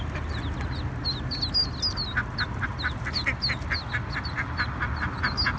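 Ducklings peeping: a busy run of short, high, falling peeps, several a second.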